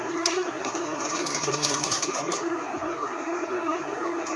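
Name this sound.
frying egg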